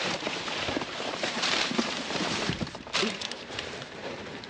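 Crackling and rustling of garbage in a dumpster: plastic bags, cardboard boxes and packaging crunching and shifting as someone climbs and treads through the trash. The sound is a dense run of small cracks and crinkles, loudest around the middle.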